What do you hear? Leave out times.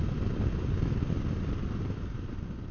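Royal Enfield Interceptor 650's 648 cc parallel-twin engine running steadily under way, with wind and road rush on the microphone.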